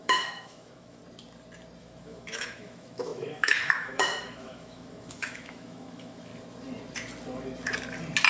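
Raw eggs tapped and cracked against the rim of a glass mixing bowl: a series of sharp taps spread over several seconds, several with a short glassy ring.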